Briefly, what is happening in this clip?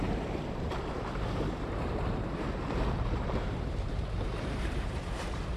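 Strong wind buffeting the microphone over a choppy sea, with waves washing and splashing against the breakwater just below.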